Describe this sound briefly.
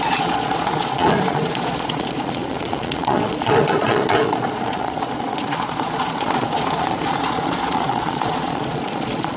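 A tortilla sizzling steadily in butter in a hot stainless steel frying pan.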